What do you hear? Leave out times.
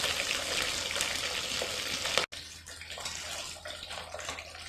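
Rohu fish pieces frying in hot oil in a wok, a dense steady sizzle and crackle, with the spatula moving the pieces.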